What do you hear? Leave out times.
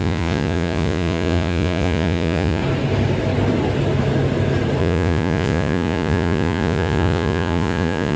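Sugarcane peel dryer plant running: the rotary drum turning on its support rollers with its feed machinery, a steady mechanical rumble over a low hum with a faint steady whine above it.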